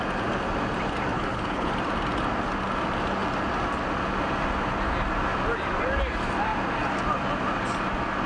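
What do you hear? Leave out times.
Steady hum of idling vehicle engines under indistinct voices of rescuers talking, with a few faint clicks and knocks of equipment later on.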